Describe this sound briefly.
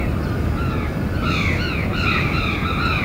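Many crows cawing over and over, their harsh calls overlapping, above a steady low rumble of the city.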